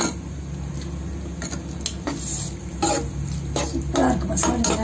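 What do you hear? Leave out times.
Metal spoon stirring thick okra masala in a non-stick kadai, with irregular clinks and scrapes of the spoon against the pan.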